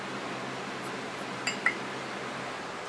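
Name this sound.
metal parts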